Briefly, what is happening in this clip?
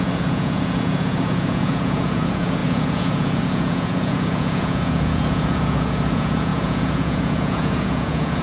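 Inside a Class 156 diesel multiple unit at speed: the steady drone of its underfloor Cummins diesel engine with wheel-on-rail noise, the engine note shifting a couple of times.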